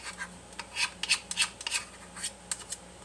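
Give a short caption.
Grated orange zest being scraped and tapped out of a small dish into a mixing bowl.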